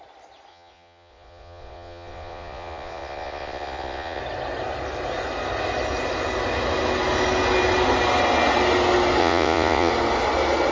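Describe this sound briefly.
DB Class 66 diesel locomotive, with its two-stroke V12 engine, approaching and passing with an intermodal container train.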